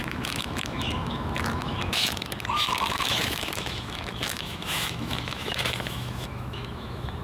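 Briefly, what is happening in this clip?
A plastic bag crinkling as an LED light strip is handled.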